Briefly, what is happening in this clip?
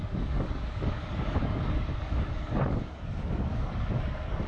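Heavy rotator tow truck's diesel engine running under load, driving the hydraulic boom as it lifts a loaded 20-foot shipping container, with a faint steady whine over the engine noise.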